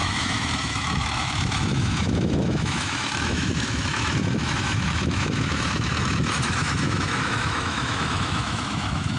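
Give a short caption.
Farm tractor engine running steadily under load while it pulls a multi-row seed planter across the field.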